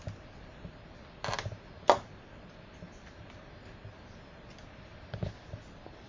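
Small clicks and taps of a screwdriver and an M.2 NVMe SSD being handled inside an open laptop: a short scraping rustle about one and a half seconds in, then a sharp click, the loudest sound, followed later by a soft knock and one more light click.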